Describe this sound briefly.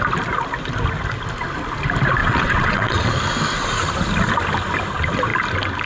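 Scuba breathing heard underwater through the camera housing: gurgling bubble exhalations from a regulator over a steady wash of water noise.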